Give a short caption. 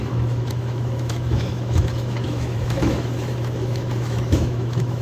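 Bingo hall room sound between number calls: a steady low hum with faint background chatter and a few scattered clicks.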